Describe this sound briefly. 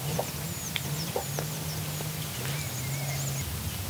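Birds calling.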